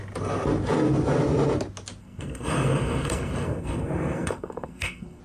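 Toy packaging being handled: soft rubbing and rustling in two stretches, with a few sharp clicks, the loudest about four and a half seconds in.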